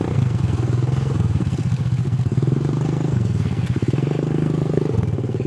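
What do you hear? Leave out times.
Motorcycle engine idling with a slow chug.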